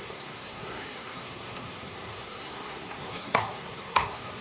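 A knife striking a cutting board twice, two sharp knocks about half a second apart, while fish are being split and cleaned. A steady hiss runs underneath.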